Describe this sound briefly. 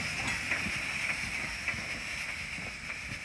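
A steady high hiss.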